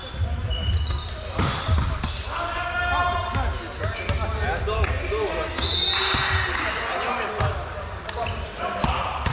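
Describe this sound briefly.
Volleyballs being struck and bouncing during warm-up passing: irregular sharp slaps of hands and forearms on the ball and balls hitting the wooden hall floor, with several players' voices talking in the background.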